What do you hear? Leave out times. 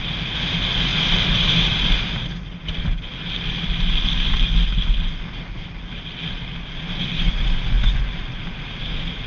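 Wind buffeting an action camera's microphone while a mountain bike rolls fast down a dirt trail, a rumble that swells and eases with speed, with a steady hiss of tyres on dirt.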